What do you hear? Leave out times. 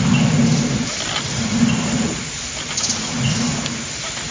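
Steady high-pitched buzz of an insect chorus, jumping louder and softer several times.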